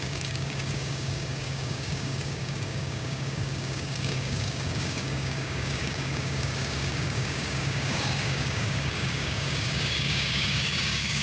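A car driving along a snow-covered street, its tyre and engine noise swelling over the last few seconds as it comes close and passes, over a steady low hum.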